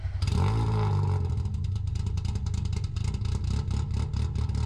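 Prepared Peugeot 106 S16's 16-valve four-cylinder engine running loud on a chassis dyno. It starts abruptly, rises in pitch about half a second in, then holds steady.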